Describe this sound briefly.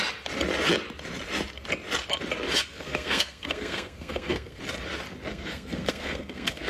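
Soft humidifier-grown freezer frost being scraped and scooped by a plastic-gloved hand: a continuous crunching and crackling made of many fine clicks.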